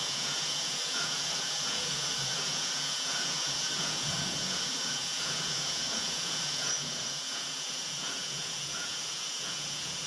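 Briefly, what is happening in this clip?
A CNC vertical machining centre running a drilling program on a steel plate, with a steady hissing noise from the running spindle and coolant.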